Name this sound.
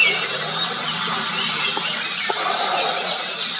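insects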